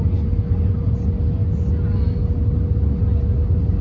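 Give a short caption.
Airbus A319 cabin noise on final approach: a steady rumble of engines and airflow with a thin steady hum.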